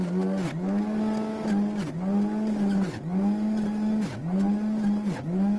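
Electric juicer motor running loud as it juices carrot, beetroot, apple, amla and turmeric. It starts up suddenly, with a steady whine whose pitch dips briefly about once a second.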